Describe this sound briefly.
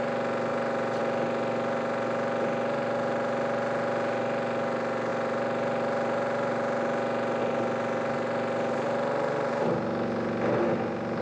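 A steady buzzing drone of many layered tones from the 16mm projector's optical sound, reading the hand-scratched and taped film.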